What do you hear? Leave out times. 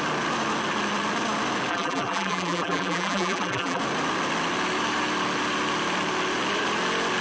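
An RC car's engine-sound module (Sense Hobby ESS-One) playing a simulated V8 turbo engine through its speaker, the engine note rising and falling with the throttle, with a couple of clear rev-ups late on, over a steady hiss.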